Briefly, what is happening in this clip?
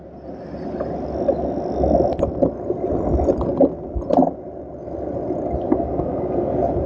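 Bicycle riding along a city street, heard through a camera mounted on the bike: a steady rush of wind and tyre noise.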